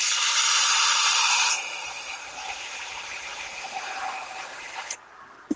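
A long draw on a dripped Blitz Ghoul RDA with a 0.339-ohm coil firing at 46.5 watts: a loud hiss of air and sizzling juice for about two seconds, then a softer hiss for about three seconds more. A short tick comes near the end.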